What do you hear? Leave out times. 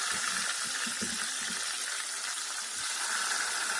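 Red bell pepper pieces frying in hot oil in a small saucepan.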